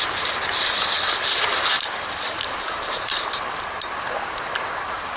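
Calm lagoon water lapping softly at a pebble shore, a steady hiss with a few sharp clicks about two, three and four seconds in.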